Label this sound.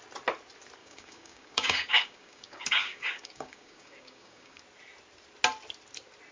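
spatula stirring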